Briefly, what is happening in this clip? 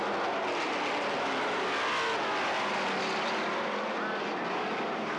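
Several stock car engines running hard in a race, their pitches overlapping and sweeping up and down as the cars pass and go through the turns.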